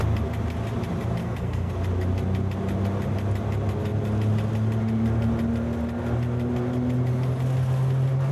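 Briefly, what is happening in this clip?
FS E.656 electric locomotive heard from its cab, pulling away from a station stop.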